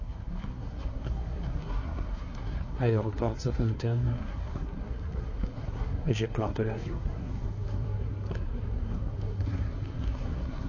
Brussels National Airport, just before flying with delay to Lyon.
à laéroport de Zaventem, avant de prendre mon vol qui avait du retard.
Steenokkerzeel, Belgium, November 2010